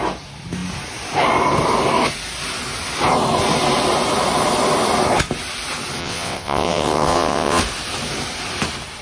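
Carpet-cleaning extraction wand on a vacuum hose, working the carpet: a steady rush of suction that surges louder in four strokes of one to two seconds as the wand is pulled across the pile, with a sharp click about five and a half seconds in.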